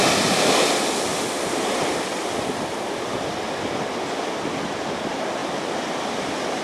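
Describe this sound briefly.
Ocean surf washing steadily over a lava-rock shelf.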